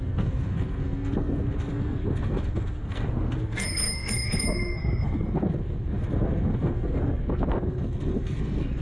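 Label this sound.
bicycle bell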